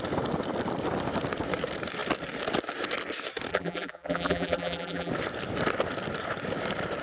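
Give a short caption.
Wooden sled's runners scraping over packed snow at speed, with wind rushing on the sled-mounted microphone.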